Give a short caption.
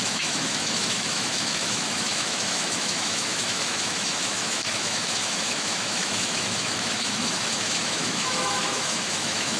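Steady rain falling in a thunderstorm.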